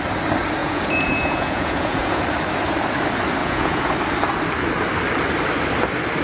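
Muddy floodwater from an overflowing wadi rushing across a road, a steady noise of moving water with a ragged low rumble.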